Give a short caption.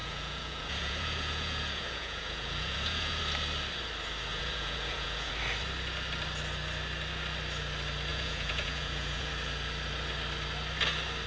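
Forklift running while being driven, a steady low motor hum that shifts in pitch a few times as it speeds up and slows.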